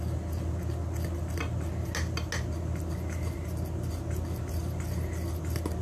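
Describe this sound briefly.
Metal spoon stirring thin cake batter in a ceramic plate, with scattered sharp clinks of the spoon against the plate, over a steady low hum.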